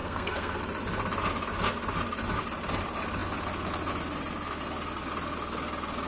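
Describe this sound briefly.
Sonalika Sikander tractor's diesel engine running steadily at low speed, heard close from the driver's seat.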